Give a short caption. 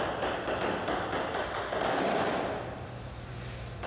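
Celluloid-type table tennis ball clicking sharply on the table and racket during serve practice.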